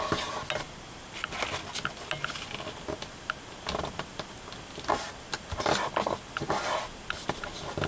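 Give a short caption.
A square sheet of origami paper being handled and folded by hand: irregular rustling and crackling of the paper, with sharp clicks and taps as creases are pressed down.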